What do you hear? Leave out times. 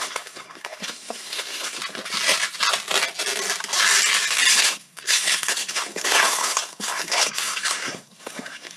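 A blue 260Q latex modelling balloon being handled and twisted by hand: the latex squeaks and rubs against the fingers in quick, irregular bursts.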